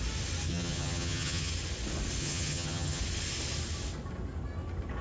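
A 1914 8620-class steam locomotive releasing steam with a loud hiss that cuts off sharply about three and a half seconds in, over the low rumble of the train rolling on the rails.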